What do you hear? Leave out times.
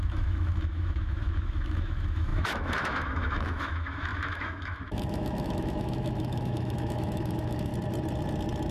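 Small aircraft's engine and propeller droning steadily, heard from an onboard camera, with the sound shifting a couple of times.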